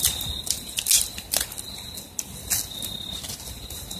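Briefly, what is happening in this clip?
Dry leaves and small twigs crackling and rustling while a small kindling fire is fed by hand, with scattered sharp snaps.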